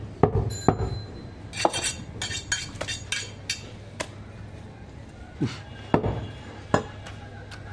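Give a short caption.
Heavy butcher's knife chopping through goat meat and rib bone onto a wooden chopping block: about a dozen sharp, irregular blows.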